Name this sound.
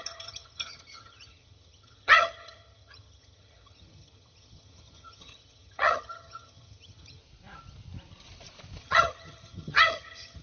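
dog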